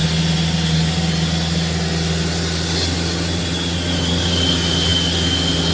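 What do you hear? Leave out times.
Truck engine running steadily with a low drone while the truck drives along, heard from inside the cab.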